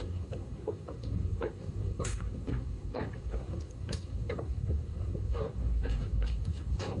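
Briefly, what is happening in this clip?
A person chewing mouthfuls of chicken liver curry and rice, eaten by hand, close to the microphone: many small irregular mouth clicks.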